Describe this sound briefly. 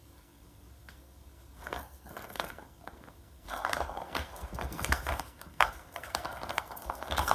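Ball rolling and rattling around the plastic track of a Catit Senses Speed Circuit cat toy as a kitten bats at it.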